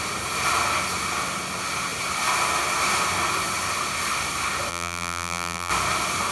Porto, corner of Rua Cabo Simao - into the drain
i put the microphone into a crack on a drain hatch. power slashes of a strong current in a small space.
1 October 2013, ~17:00